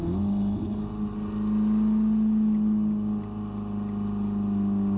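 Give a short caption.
Ferrari SF90's twin-turbo V8 through a Novitec sport exhaust, with a steady drone at constant cruising speed.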